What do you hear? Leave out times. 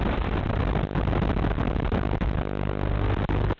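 Loud hissing static with a low buzz coming and going underneath, cutting out briefly a few times: the noise on the audio of an analog FPV video link recorded from a quadcopter's camera feed.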